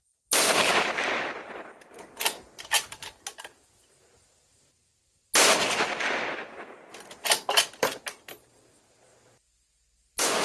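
Three rifle shots about five seconds apart, each a sudden loud report with an echo lasting a second or two. A run of sharp clicks and knocks follows each shot.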